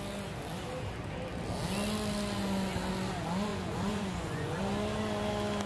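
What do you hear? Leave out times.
An engine running with a steady hum.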